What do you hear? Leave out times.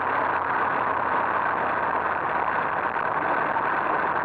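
Two-stroke moped engine running at a steady cruising speed, mixed with steady wind and road noise.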